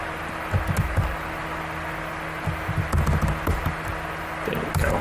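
Keystrokes on a computer keyboard: a few taps about a second in, a quicker run of key clicks around the middle, and one louder key press near the end. A faint low steady hum runs underneath.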